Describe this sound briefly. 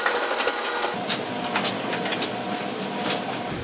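Steady mechanical whirring with scattered clicks and knocks around a top-loading washing machine as laundry is loaded.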